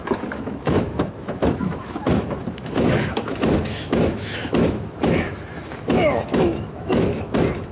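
A rapid run of sharp knocks and thuds, about three a second, some trailed by a short sliding tone.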